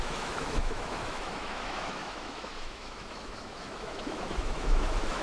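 Small waves washing onto a pebble shore: a steady surf hiss that swells about half a second in and again near the end. Wind rumbles on the microphone toward the end.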